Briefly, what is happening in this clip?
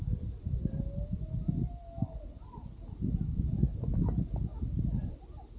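Wind buffeting the camera microphone in uneven gusts during a downhill ski run, with the skis sliding on snow.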